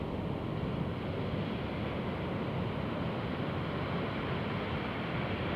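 Wind blowing across the microphone mixed with waves breaking along the shore: a steady rushing noise that grows slightly louder toward the end.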